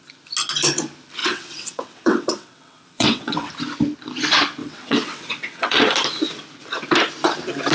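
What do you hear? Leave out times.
Cardboard product boxes and plastic packaging being handled on a tabletop: scattered rustles, taps and knocks.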